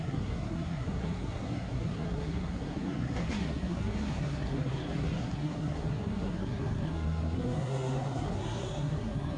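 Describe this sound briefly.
City street traffic: a steady rumble of passing vehicles.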